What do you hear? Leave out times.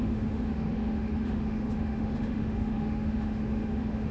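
Airbus A350 cabin noise in the climb after takeoff: the steady rush of airflow and the Rolls-Royce Trent XWB engines, with a constant low hum and a fainter steady higher tone.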